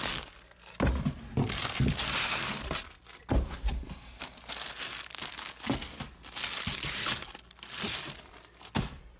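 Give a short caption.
Clear plastic garment bags crinkling and rustling in irregular bursts as bagged shirts are handled in a cardboard box, with a few sharp knocks.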